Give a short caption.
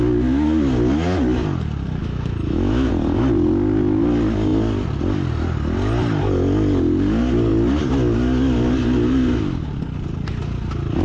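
Off-road dirt bike engine heard from onboard the bike, revving up and down as it is ridden hard through a race course. The throttle is chopped several times and the engine comes back on the gas each time.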